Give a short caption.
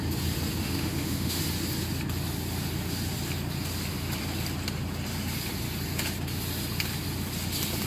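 Motorised tank sprayer's pump engine running steadily, with the hiss of the hand spray lance as it sprays grape bunches.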